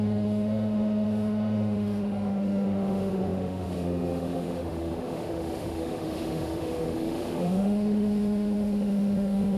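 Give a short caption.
Jet ski engine running at speed.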